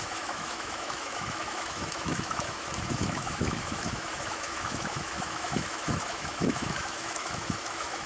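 Steady trickle of running water in a shallow otter pool, with soft, irregular small splashes as otters move and eat in the water.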